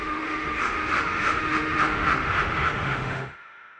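A trailer soundtrack swell: a sustained sound with a steady low tone that builds to its loudest about two seconds in, then cuts off sharply about three and a half seconds in, leaving only a faint tail as the title card appears.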